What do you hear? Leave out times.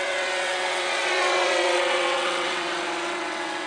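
O.S. 30 two-stroke glow engine of a radio-control model airplane buzzing in flight.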